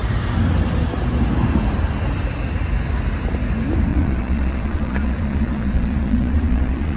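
Steady low rumble of city traffic, with the hum of a passing vehicle engine that wavers in pitch through the middle.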